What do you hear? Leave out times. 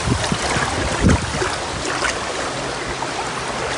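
Wind buffeting the microphone over the wash of shallow water.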